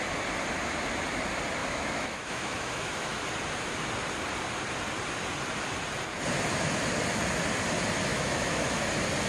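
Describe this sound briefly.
Mountain stream and waterfall water rushing over rocks, a steady noise.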